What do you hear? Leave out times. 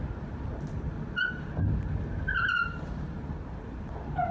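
Ship's hull sliding down a steel slipway during a launch.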